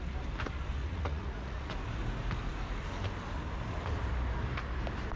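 Footsteps climbing stairs, about one step every two-thirds of a second, over a low steady rumble.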